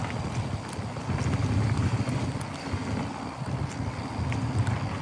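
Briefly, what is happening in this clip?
Mountain bike rolling fast down a dry dirt trail: knobby tyres crunching over dirt and leaves, the bike rattling over bumps, and wind rumbling on the handlebar-mounted microphone.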